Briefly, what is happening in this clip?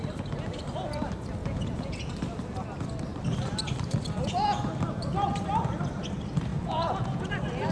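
Small-sided football match on a hard outdoor pitch: players shouting to each other and the ball being kicked several times.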